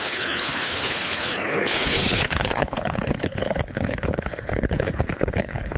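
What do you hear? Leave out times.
Waterfall pouring steadily into a rock pool.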